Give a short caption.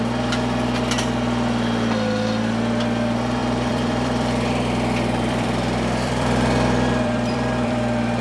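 Engine of a heavy machine running steadily.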